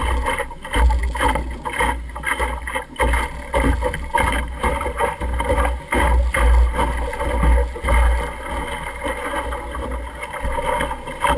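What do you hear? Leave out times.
Water splashing and rushing along the hull of an Optimist sailing dinghy under sail.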